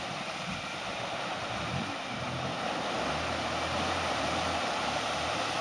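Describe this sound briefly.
Nissan Patrol 4WD engine revving, with a wheel spinning and churning through deep mud and water.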